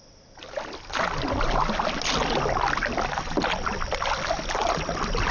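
Double-bladed paddle strokes moving a canoe through the water: blades dipping, splashing and dripping, starting suddenly about half a second in. A thin steady insect trill runs behind.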